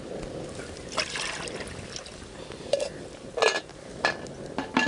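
Water poured from a small brass pot into a clay cooking pot, the rushing pour ending about a second in. Then several sharp clinks and knocks of pots and a lid being handled.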